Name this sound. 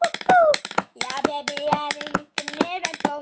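pencil tapping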